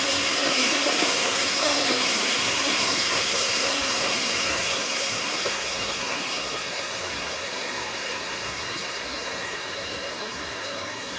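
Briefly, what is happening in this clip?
Electric stand mixer running steadily.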